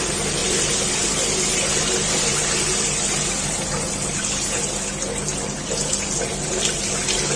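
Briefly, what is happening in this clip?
Steady running water, as from a tap left running, over a steady low hum.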